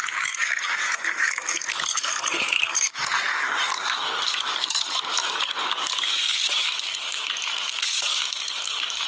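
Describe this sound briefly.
Hands squeezing and kneading slime packed with small foam beads (floam) and pressing into loose foam beads, giving a dense, continuous crackling and popping of many tiny clicks.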